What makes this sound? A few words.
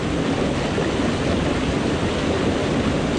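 river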